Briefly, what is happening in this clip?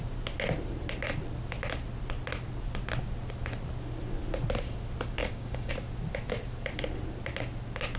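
Long fingernails tapping on a stiff black leather pouch.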